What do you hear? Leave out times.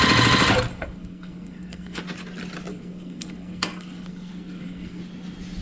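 Electric sewing machine stitching fabric at a steady speed.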